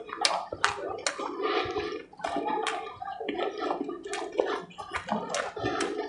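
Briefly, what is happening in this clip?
Close, wet eating sounds: fingers squishing and mixing khichdi rice on a steel plate, and chewing with many small irregular clicks and smacks.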